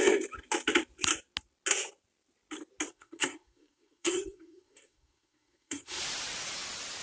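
Plastic clicks and clacks of a cassette boombox being handled, its keys pressed several times. About five and a half seconds in, one last click is followed by a loud, steady hiss that slowly fades.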